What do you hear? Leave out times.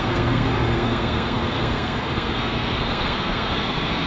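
Jet airliners' engines running at taxi power, a steady rumble.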